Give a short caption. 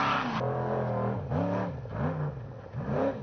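Off-road trophy truck engines revving hard and easing off, again and again, as the trucks race past one after another. The engine pitch rises and falls with the throttle.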